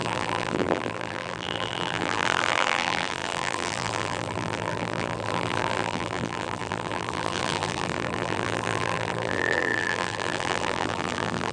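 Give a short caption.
Road traffic noise: a dense, steady wash of passing vehicles that cuts in suddenly, with a couple of brief high squeals or tones over it.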